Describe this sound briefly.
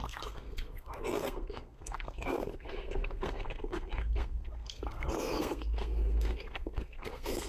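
Close-miked eating sounds: biting and chewing mouthfuls of spicy hot pot with sliced meat and bok choy, as a run of irregular wet clicks.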